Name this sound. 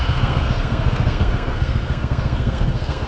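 wind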